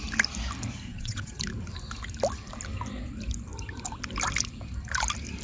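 Water sloshing and splashing as hands rub and rinse pieces of catfish in a plastic basin, with many small irregular splashes and drips.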